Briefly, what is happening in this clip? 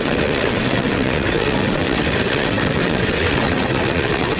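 Freight train of covered hopper cars rolling past close by, its wheels on the rails making a steady, unbroken noise.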